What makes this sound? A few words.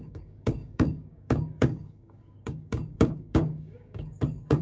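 hammer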